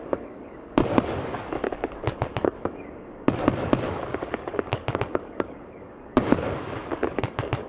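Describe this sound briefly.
Lesli "Tsunami of Gold" 144-shot 25 mm firework compound cake firing: a rapid string of shell launches and aerial bursts.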